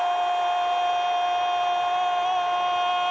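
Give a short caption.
Stadium crowd noise as a goal goes in.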